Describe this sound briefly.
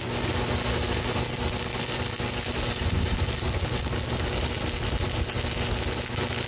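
Stick (arc) welding on steel: the electrode's arc crackling and sizzling steadily as a bead is laid.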